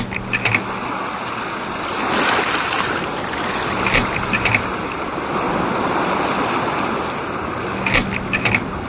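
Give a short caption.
Rushing noise like surf, swelling and ebbing in slow waves.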